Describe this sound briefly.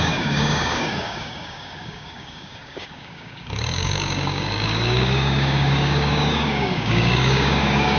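Kubota M6040 tractor's diesel engine working under load in deep mud, its pitch rising and falling as it is revved to drive the bogged tractor out.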